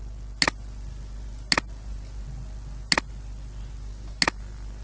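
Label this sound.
computer mouse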